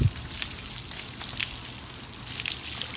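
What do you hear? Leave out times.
Garden hose water running and splashing over a dog's wet coat as it is rinsed, with scattered sharp splashes and a few dull low thumps.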